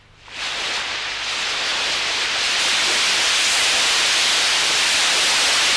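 Steady rushing hiss that swells in about half a second in and then holds even.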